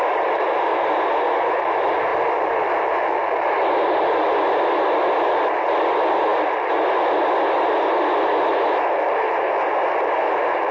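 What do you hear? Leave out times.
Steady hiss of FM radio static from an amateur receiver tuned to the PO-101 satellite downlink, with no station talking through it.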